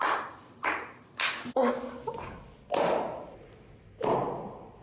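A woman clapping her hands, about six loud, unevenly spaced claps, each with a short ring after it.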